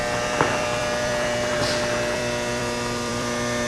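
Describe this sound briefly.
Steady electrical mains hum, one unchanging multi-toned drone, with a few scattered light clicks and knocks.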